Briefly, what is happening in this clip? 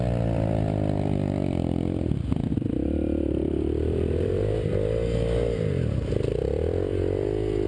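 Yamaha TT-R125 dirt bike's small single-cylinder four-stroke engine revving up and down over and over as it rides through mud, with rattles and knocks from the bike.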